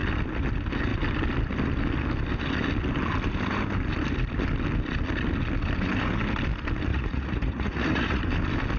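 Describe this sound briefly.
ATV (quad bike) engine running steadily while riding along a gravel dirt track, with tyre and wind noise mixed in.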